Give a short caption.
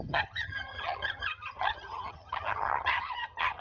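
Puppies crying and whining: a long run of short, high, rising-and-falling cries, one after another.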